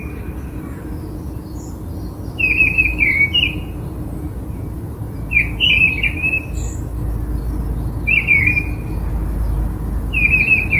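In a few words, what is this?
bird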